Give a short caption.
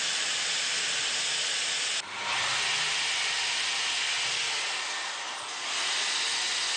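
Electric power tool motor running with a steady loud hiss and a high whine; the whine sags and picks up again a few times, with brief dips in level.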